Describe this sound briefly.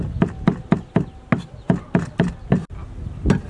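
Steel cleaver chopping garlic on a round wooden chopping board.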